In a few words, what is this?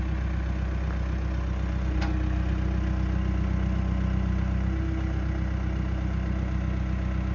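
backhoe engine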